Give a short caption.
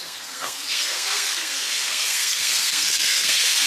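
Class C10 steam locomotive hissing steam from its cylinder drain cocks as it moves slowly during shunting.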